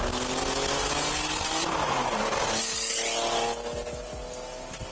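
Modified Porsche 930 Turbo's air-cooled flat-six, with a bigger single turbo and free-flowing exhaust, accelerating hard: revs climb, an upshift about two seconds in drops the pitch, and the revs rise again. A loud hiss peaks around three seconds in, and then the engine runs quieter and steadier.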